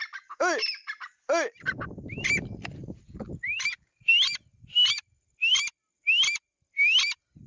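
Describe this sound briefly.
Female grey francolin (teetar) calling.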